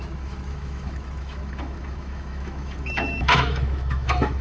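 Heavy vehicle engine running steadily as a low hum, with a short high beep about three seconds in and a couple of brief noises near the end.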